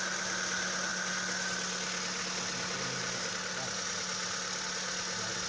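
Kia car engine idling steadily with a ticking noise, the tick-tock that sounds for about a minute after a cold start in the morning.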